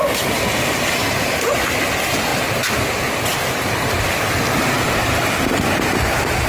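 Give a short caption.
Small waves lapping on a shallow sandy shore at low tide, with wind buffeting the microphone and scattered light clicks.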